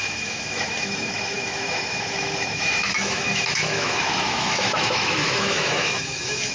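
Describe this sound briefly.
Stick (arc) welding on a scooter exhaust: the arc crackles steadily, with a few sharp pops.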